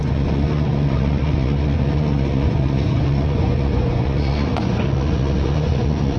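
Portal-type (gantry) automatic car wash running steadily on a foam-covered car: an even mechanical hum and noise, with a single sharp click about four and a half seconds in.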